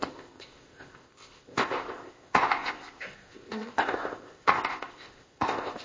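Frontenis rally: the small rubber ball cracks off strung rackets and the fronton's front wall. From about two seconds in there is a run of sharp strikes, roughly one a second, each with a short echo off the walls.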